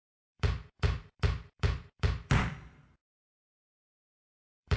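A row of six sharp knocks, evenly spaced at about two and a half a second, then two more knocks near the end.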